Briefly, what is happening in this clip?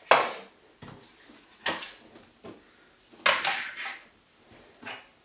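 Small plastic model-railway houses being set down one after another on a wooden shelf, with light handling of cardboard boxes.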